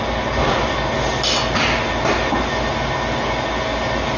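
Steady low mechanical rumble with a fast, regular throb, and one short sharp sound about one and a half seconds in.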